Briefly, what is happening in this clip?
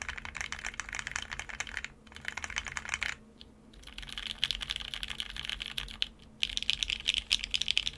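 Plateless custom 60% mechanical keyboard with JWK Lilac linear switches and ePBT PBT keycaps, clacky keystrokes.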